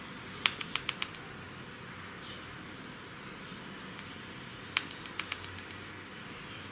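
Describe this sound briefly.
Light tapping on a smartphone's on-screen keyboard as a message is typed.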